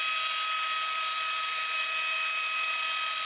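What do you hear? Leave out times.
A DeWalt plunge router starting up.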